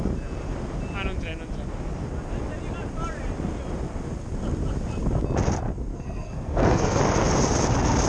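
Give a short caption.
Wind buffeting the microphone of a camera on a paraglider in flight: a steady low rumble.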